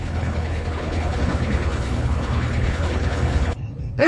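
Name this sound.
excavator engine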